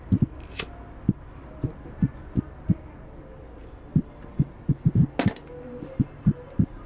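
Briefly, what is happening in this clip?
Irregular soft low knocks and taps as a leather card wallet and small tools are handled on a work block.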